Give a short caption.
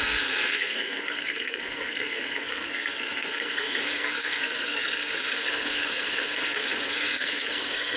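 Electric hydraulic pump of a Kabolite 336 RC hydraulic excavator running with a steady whine, under a rough mechanical clatter as the arm and tracks move.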